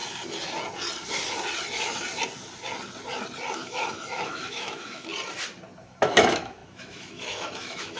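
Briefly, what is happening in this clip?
Sugar syrup hissing and sizzling loudly as it hits ghee-roasted wheat flour in a hot metal kadai.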